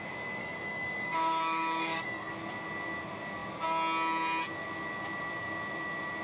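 Table saw and dust extractor running steadily with a constant high whine. Twice the sound grows louder for under a second, the second time as a plywood blade piece is fed through.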